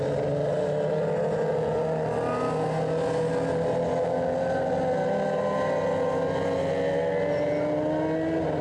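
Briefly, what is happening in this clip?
Several dirt-track race car engines running steadily at low revs, their pitches drifting slowly up and down as the cars idle and circle.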